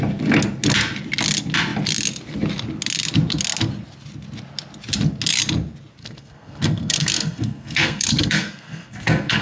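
Ratcheting basin wrench on a long extension bar clicking in quick strokes as it tightens a bath tap's connector nut from beneath. The strokes come in runs, with a short lull from about three and a half to five and a half seconds in.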